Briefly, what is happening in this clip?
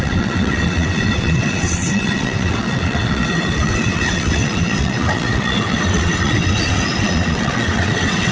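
NJ Transit bilevel passenger coaches rolling past as the train pulls out: a steady rumble of wheels on rail, with faint high-pitched ringing tones above it.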